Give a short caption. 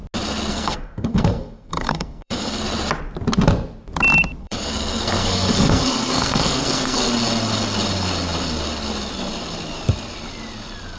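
Heinzelmann Chef X kitchen robot being set up and run: the power plug clicks in, the machine gives two short beeps, and parts are handled with knocks and clatter.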